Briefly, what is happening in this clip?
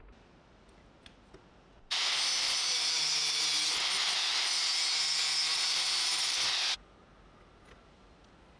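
Knocks and metal scrapes as a flat steel strip is worked through a hand-lever roller bender. Later an angle grinder with a thin cutting disc cuts through the steel strip.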